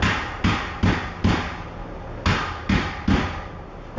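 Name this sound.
mallet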